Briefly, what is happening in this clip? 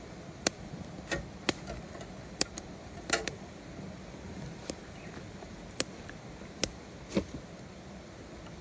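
Wood fire crackling: a dozen or so sharp, irregular pops and snaps over a steady hiss.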